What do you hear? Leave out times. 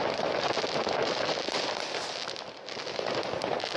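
Fireworks and firecrackers going off continuously: a dense crackle of many overlapping bangs and pops.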